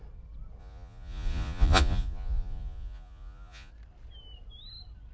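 A golf iron swing: a rising swish, a single sharp crack as the clubhead strikes the ball about one and a half seconds in, then a fading whoosh. Small birds chirp in the second half.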